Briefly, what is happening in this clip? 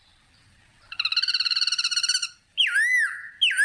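Leaf whistle blown between the lips, imitating bird calls: a run of short, high whistled phrases of fast trills, repeated arching chirps and quick sweeping notes, separated by brief pauses.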